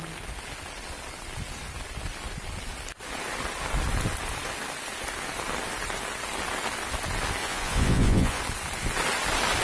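Steady rain falling on a wet village road and fields, with low gusts of wind buffeting the microphone, the strongest about eight seconds in.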